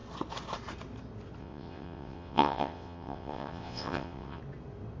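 Trading cards being handled and slid out of a cardboard pack sleeve: light rustles and small card clicks, with one sharper click about two and a half seconds in.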